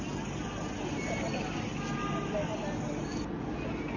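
Street sound: several people talking in the background over steady traffic noise around a parked van. The sound changes abruptly near the end, as at a cut.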